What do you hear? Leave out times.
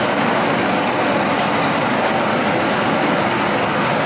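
Steady, even hum of road traffic.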